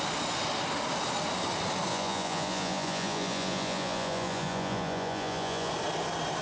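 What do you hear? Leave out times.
Boeing C-17 Globemaster III's four Pratt & Whitney F117 turbofan engines running at taxi power as the jet taxis, a steady jet noise with a high whine.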